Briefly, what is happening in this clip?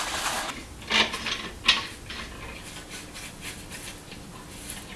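Window-blind slats being dusted with a fluffy duster and wiped with a cloth: irregular brushing and rubbing noises with scattered light clicks of the slats.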